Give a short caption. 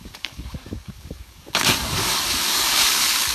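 Two cliff jumpers hitting the water far below.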